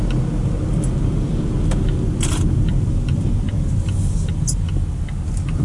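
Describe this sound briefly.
Volvo XC40 B3 driving on a wet road, with the steady rumble of its 2.0-litre four-cylinder petrol engine mixed with tyre noise as it speeds up from about 50 to over 100 km/h.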